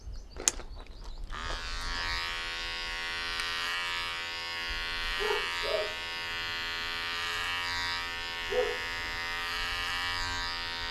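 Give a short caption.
A click.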